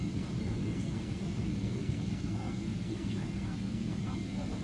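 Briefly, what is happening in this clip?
Steady low hum inside the cabin of a Boeing 777-300ER taxiing, with a faint high steady whine above it.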